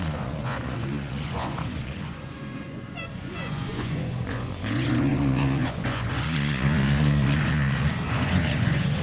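Motocross bike engines revving hard, the pitch rising and falling as the throttle is opened and chopped for jumps. The engines grow louder about halfway through as a bike comes close.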